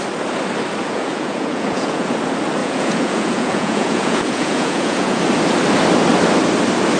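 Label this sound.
ocean waves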